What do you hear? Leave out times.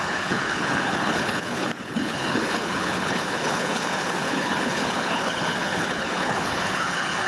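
New Holland tractor engine running hard under heavy load as it tries to pull a loaded muck spreader out of mud, its pitch rising and falling now and then.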